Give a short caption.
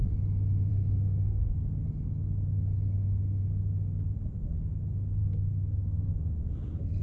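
A steady low motor rumble with a constant hum, running evenly without revving.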